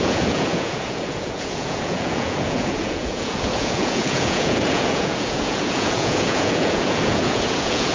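Sea waves washing in with wind noise, swelling and easing every few seconds.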